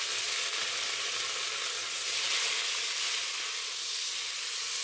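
Sliced onions sizzling loudly in hot oil in a steel pot, spattering hard with a tablespoon of water just added, while a wooden spatula stirs them. The hiss swells around the middle and eases slightly toward the end.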